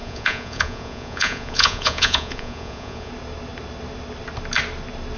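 Computer keyboard keys being pressed: scattered short clicks, a quick run of them in the first half and two more near the end.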